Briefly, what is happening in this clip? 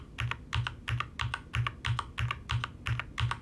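Typing on a Keychron K2 aluminium-frame mechanical keyboard with red linear switches and PBT keycaps.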